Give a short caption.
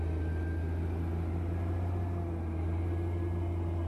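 Crawler bulldozer's diesel engine running under load, its pitch rising and falling as the engine works harder and eases off.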